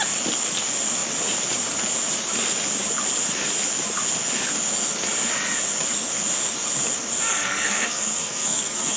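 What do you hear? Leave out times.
Steady high-pitched drone of insects such as crickets.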